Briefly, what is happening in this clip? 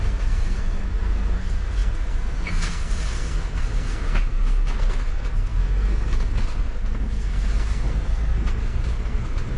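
Double-decker bus engine and road noise heard from inside the upper deck.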